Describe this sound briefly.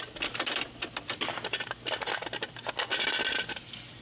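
Hard plastic clicking and rattling from a Bruder toy rear-loading garbage truck as it is handled: small toy trash bins knock against the rear loader and its mechanism clicks, in many quick irregular clicks.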